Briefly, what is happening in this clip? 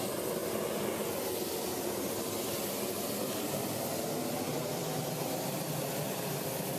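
Balloon inflator fan running steadily as it blows air into the mouth of a small hot-air balloon.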